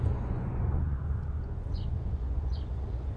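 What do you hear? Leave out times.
Steady low outdoor rumble with a few short, faint bird chirps.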